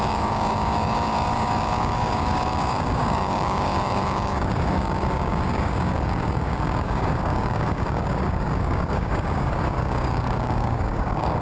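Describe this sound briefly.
FT86 flat-four boxer engine through a JDL unequal-length header and single-exit race exhaust, pulling hard from a standstill. The exhaust note climbs and drops back at each upshift, four shifts in all. After the last shift it eases off into a steady drone mixed with road and wind noise, heard from a camera at the rear bumper near the exhaust.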